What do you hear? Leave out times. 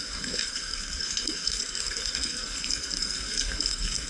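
Underwater ambience picked up through a camera housing: a steady crackle of scattered sharp clicks over a low rumble.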